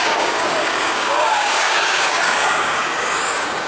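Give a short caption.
Radio-controlled racing motorcycles running around the track, their motors giving a high whine that glides up in pitch as they accelerate.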